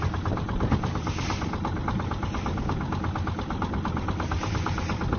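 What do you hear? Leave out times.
Small boat engine running steadily with a fast, even pulse.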